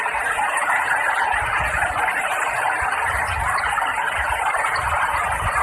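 Shallow stream running over stones: a steady rushing of water with no pauses.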